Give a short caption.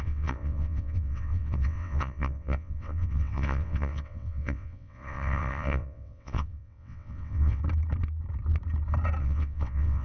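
Mountain bike riding fast over a rough dirt singletrack, heard from a camera mounted on the bike: heavy wind rumble on the microphone with constant rattles and knocks from the bike over the bumps.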